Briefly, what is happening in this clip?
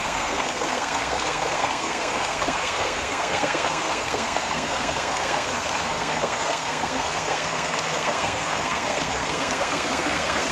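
Shallow creek water running steadily over rocks.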